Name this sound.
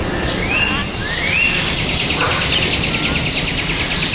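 bird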